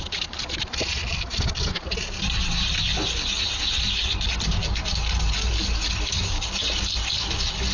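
Hand scrubbing the carbon-crusted crown of a Rover K-series piston inside its cylinder liner: rapid scratchy rubbing that gets louder about two and a half seconds in and stops sharply near the end.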